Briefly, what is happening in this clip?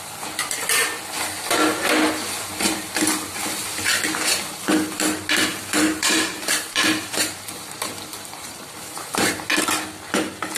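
A steel spoon stirring cooked chana dal in a metal pan, clinking and scraping against the pan in runs of quick, irregular strokes.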